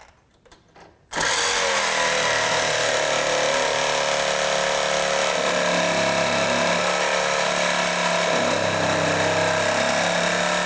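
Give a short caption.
Handheld high-speed rotary tool cutting through a thin sheet-metal bracket.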